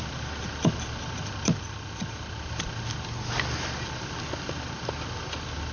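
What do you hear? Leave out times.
A blade shaving wood off a stick being carved into an axe handle.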